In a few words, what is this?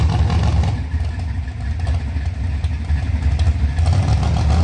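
truck engine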